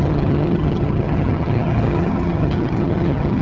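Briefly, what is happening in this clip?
Brush Type 2 (Class 31) diesel locomotive D5830 running past, its engine giving a steady drone with held low tones.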